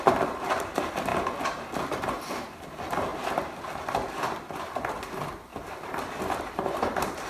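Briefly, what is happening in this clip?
Lace being drawn through the punched holes of a fiberglass lamp shade panel and its ring: irregular light scraping, rustling and small taps as hands work the lace around the rim.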